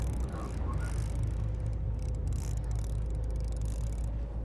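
Boat engine running with a steady low rumble, with a faint steady hum over it and irregular bursts of hiss from wind and sea.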